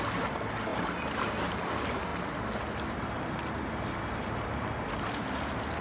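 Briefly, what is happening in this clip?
Steady outdoor noise of wind on the microphone and water lapping, with a low steady hum underneath and a few faint knocks.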